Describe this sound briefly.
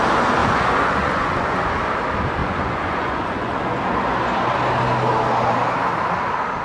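Road traffic: vehicles passing on a busy road.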